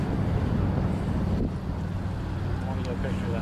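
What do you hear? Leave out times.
A small boat's motor running steadily, with wind buffeting the microphone and water rushing along the hull.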